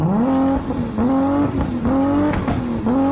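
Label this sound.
car exhaust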